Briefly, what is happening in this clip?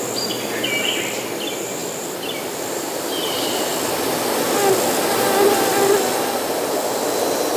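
Insects calling in the woods.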